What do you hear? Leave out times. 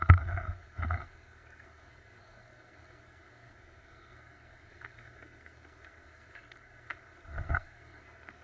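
Muffled underwater sound picked up by a drop camera in its housing: a low steady hum, with a few dull knocks and bumps now and then and one sharp click late on.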